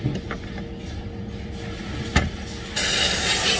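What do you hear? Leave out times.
Compressed-air spray gun spraying.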